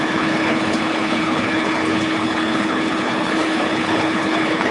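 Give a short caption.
Caterpillar 330C excavator running steadily with a constant droning tone while its demolition pincers crush a concrete bridge footing, with scattered sharp cracks and crunches of breaking concrete.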